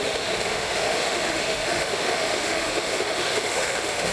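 Electric hand mixer running at a steady speed, its beaters whipping butter, sugar and eggs into a creamy cake batter.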